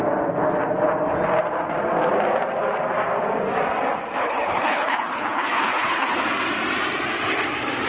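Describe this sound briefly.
Four F-16 Fighting Falcon jets flying past in close formation, their jet engines making a steady loud rush with a faint whine that slowly falls in pitch.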